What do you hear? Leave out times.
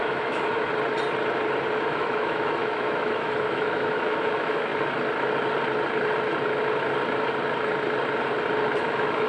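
A metal lathe running steadily, a constant mechanical noise with a hum of several tones.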